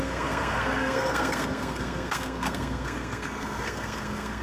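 RipStik caster board's wheels rolling over paving stones, a steady rumble, with one sharp clack about two seconds in.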